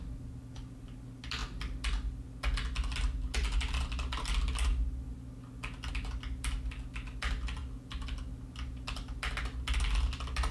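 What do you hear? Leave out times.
Typing on a computer keyboard: irregular flurries of key clicks with short pauses between them, over a low steady hum.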